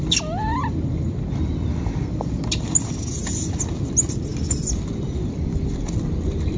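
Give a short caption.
Baby macaque calling: two short coos that bend up and down in pitch, and several brief, very shrill squeals.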